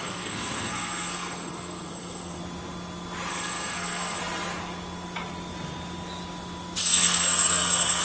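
CNC vertical machining center running: a steady hum with a whine that comes and goes as the spindle head moves. About six and a half seconds in, a loud hiss starts and holds for about two seconds.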